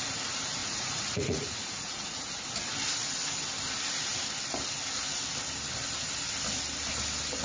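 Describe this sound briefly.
Ground tomato and plum sizzling in a hot wok as it is stirred, the spatula scraping and tapping against the pan.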